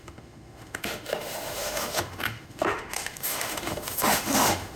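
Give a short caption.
Paper, cardboard and plastic packaging rustling and crinkling as a ring light is unpacked by hand, with occasional knocks of parts against the box.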